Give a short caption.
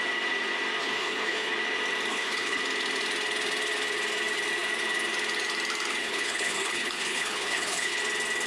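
Wood lathe running with a steady high whine, the blank spinning on it.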